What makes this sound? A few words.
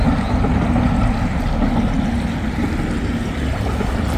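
stream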